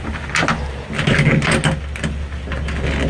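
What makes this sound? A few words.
knocks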